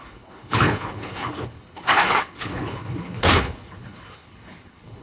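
Kitchen cabinet being opened and shut: two short scraping noises, then a sharp knock about three seconds in as it closes.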